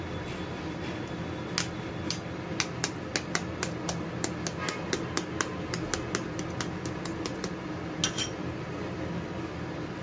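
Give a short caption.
Light clicks and taps on a small glass bowl as a spoon works through chopped onion and an egg is handled and broken over the rim.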